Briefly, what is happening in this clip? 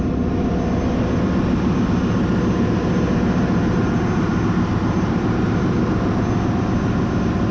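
Steady machinery drone of a ship's engine room, mostly low with a hiss above it.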